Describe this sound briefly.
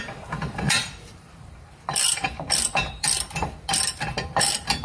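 Hand ratchet clicking as it turns the steering box skid plate bolts.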